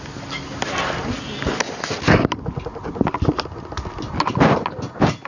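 Blacksmith hammers striking on anvils in a forge: irregular sharp knocks, several in the second half.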